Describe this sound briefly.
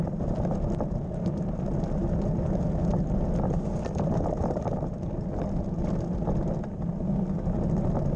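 Mountain bike rolling fast over a loose gravel and stone track: continuous rumble and rattle of the tyres and frame over the stones, with a steady low drone.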